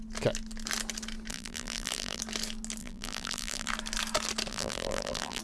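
Foil Pokémon booster pack wrapper crinkling as it is handled and torn open, with irregular crackles and one sharp tear about one and a half seconds in.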